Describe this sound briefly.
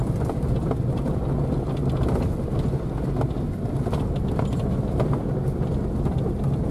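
Jeep Wrangler JK heard from inside the cabin while driving slowly along a rough dirt forest track: a steady engine and tyre drone with frequent small knocks and rattles from the bumpy road.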